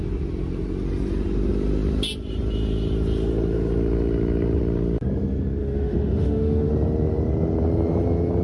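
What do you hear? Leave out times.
Kawasaki Z900 inline-four with an SC Project full exhaust, accelerating hard through the gears. The engine note climbs and drops back at each gear change, several times over, with wind rushing over the microphone.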